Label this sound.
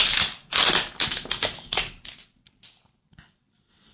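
card pack wrapper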